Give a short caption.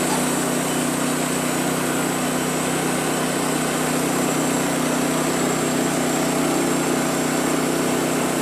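Portable band sawmill's small gasoline engine running steadily while the band blade cuts lengthwise through a log, an even drone with no change in pitch.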